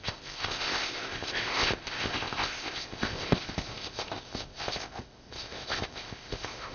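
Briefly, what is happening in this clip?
Fabric of a stuffed compression sack rustling and swishing as its top is rolled down and its lid and straps are handled.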